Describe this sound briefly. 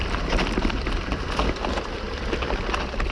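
A mountain bike rolling over dry leaf litter and rocks: a steady rush of tyre and trail noise, dense with small crackles, rattles and knocks.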